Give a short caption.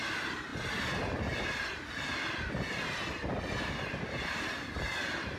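Level crossing bells ringing quickly and steadily.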